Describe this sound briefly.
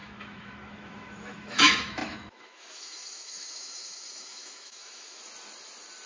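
Kitchen items being handled: a few light clicks.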